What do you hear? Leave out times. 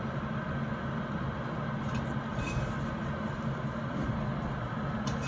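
Steady background hum.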